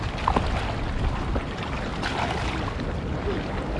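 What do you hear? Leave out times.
Steady wash of small river waves lapping against a rocky bank.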